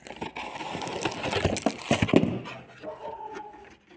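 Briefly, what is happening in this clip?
Cardboard box and paper packaging being handled and pulled open close to the microphone: irregular rustling, crinkling and scraping with many small knocks.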